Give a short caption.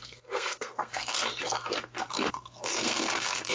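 Close-miked eating of crispy grilled daechang (beef large intestine): repeated crunching bites and chewing, in uneven clusters with a few louder stretches of crunching.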